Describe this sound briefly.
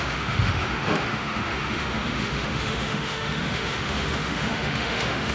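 Bachmann OO-gauge model of a Maunsell N class 2-6-0 locomotive with its coaches running along the layout track: a steady running noise of wheels and mechanism.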